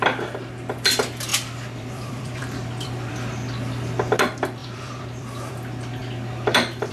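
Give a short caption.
Aluminum foil crinkling and raw potato chunks and onion pieces clicking against each other as they are spread by hand on the foil.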